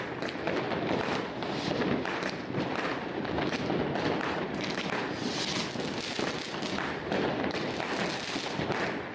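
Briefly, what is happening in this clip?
Fireworks going off in a dense, unbroken barrage of rocket bangs and crackling, with many sharp reports overlapping throughout.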